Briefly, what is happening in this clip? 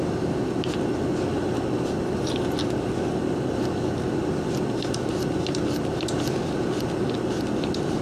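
Steady low hum of workshop background noise.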